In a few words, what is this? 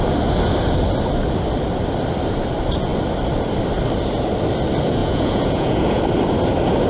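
wind and surf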